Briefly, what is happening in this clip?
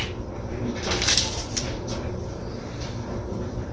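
Kitchen room tone: a steady low hum with scattered faint clicks and rustles.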